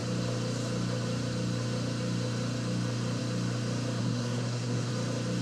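Electric motor of laboratory mixing equipment running steadily with a strong low hum and a slow, even pulsing in it, stirring the water during the flocculation stage.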